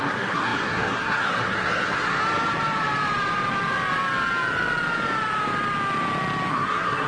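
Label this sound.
fire siren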